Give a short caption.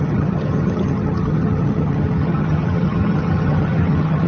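Dredger's engine running steadily.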